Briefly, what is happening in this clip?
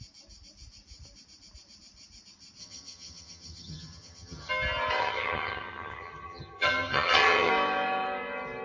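Five-bell church peal in G, cast by Carlo Ottolina of Seregno in 1947, rung with the bells swung up in their frame.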